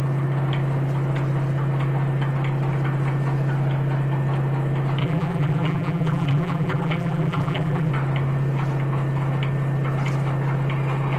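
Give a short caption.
Steady low drone of large diesel machinery.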